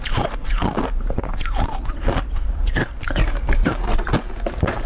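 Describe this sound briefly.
Freezer frost being bitten and chewed close to the microphone: a dense run of crisp crunches and crackles, with frost scraped and gathered up by hand in between.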